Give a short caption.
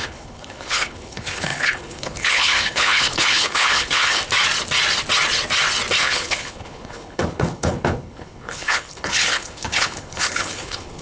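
A wire whisk stirring and scraping through thick, floury dough in a large bowl, in quick repeated scratchy strokes.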